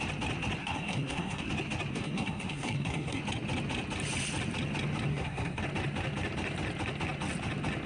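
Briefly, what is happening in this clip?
Fishing boat's engine running steadily at a low, even speed, a continuous hum with a rapid, regular firing beat.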